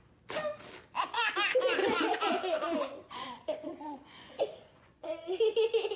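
Baby laughing hard in rapid, high-pitched runs of giggles and belly laughs. Two short noisy bursts, about half a second in and near the end, come between the laughs.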